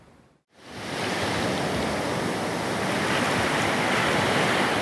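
Steady rush of surf and wind on the shore, starting after a brief silence about a second in.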